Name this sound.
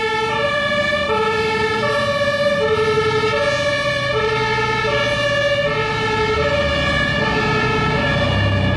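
siren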